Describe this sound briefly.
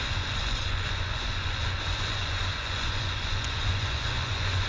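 Honda XR600 single-cylinder four-stroke dirt bike engine running under way, mixed with heavy wind noise on the microphone.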